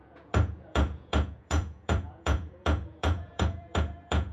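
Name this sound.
hammer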